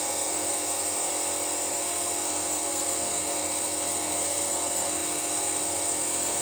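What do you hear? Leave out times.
Steady, high-pitched whine of an engine-flush machine's pump circulating cleaning fluid through a canister and hoses into the engine, unchanging throughout.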